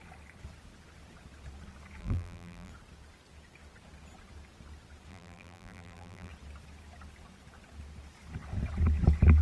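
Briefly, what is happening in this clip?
Wind buffeting the microphone in gusts, with small waves slapping and splashing against a kayak's hull as it sails slowly.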